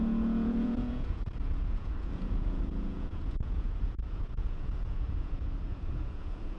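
Stock 2.8-litre VR6 engine of a Golf Cabrio accelerating, its note rising in pitch. About a second in, the engine note drops away and leaves a low rumble and road noise.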